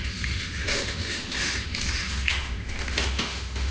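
Water poured from a plastic bottle into a metal pan, splashing over potatoes as they are rinsed by hand, in irregular gushes.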